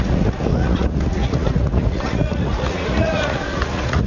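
Wind buffeting the camera microphone with a steady low rumble, while spectators' voices call out in the background, more plainly in the second half.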